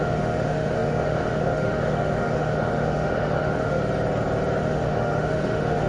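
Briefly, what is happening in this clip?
A machine running steadily at one unchanging pitch, a constant humming drone.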